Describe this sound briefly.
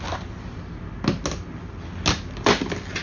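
Irregular sharp clicks and knocks of a plastic airsoft pistol being handled and set down on a tabletop.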